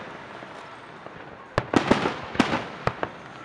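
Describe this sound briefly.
Aerial fireworks shells bursting with sharp booms that echo after each report.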